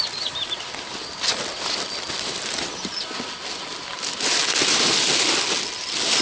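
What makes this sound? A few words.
soil, rooster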